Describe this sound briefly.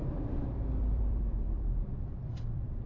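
Tractor-trailer truck's diesel engine heard from inside the cab, a steady drone over a deep rumble.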